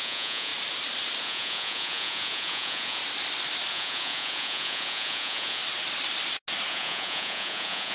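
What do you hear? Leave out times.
A small waterfall's water rushing and splashing down over rock slabs, heard close up as a steady loud rush.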